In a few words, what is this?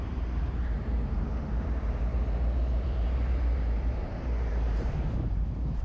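traffic noise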